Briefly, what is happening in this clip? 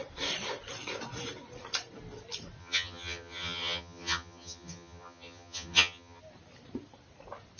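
Close-up eating sounds: chewing and lip-smacking with many sharp mouth clicks, and fingers mixing rice on a metal plate.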